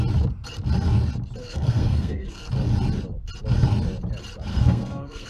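Round file rasping across the cutters of a chainsaw chain by hand, in repeated strokes about one a second. Each stroke digs down to deepen the gullet.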